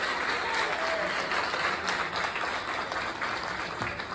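Audience applauding, a steady clapping that thins out and fades near the end.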